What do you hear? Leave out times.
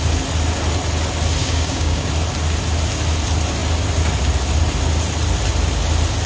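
Sirloin steak sizzling in a hot pan: a steady crackling hiss, with a low hum underneath.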